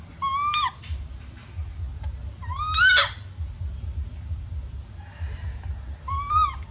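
Baby monkey crying: three clear, high calls, each rising and then dipping slightly at the end, the middle one the loudest. The owner puts the crying down to the infant missing its mother and needing warmth. A low steady rumble runs underneath.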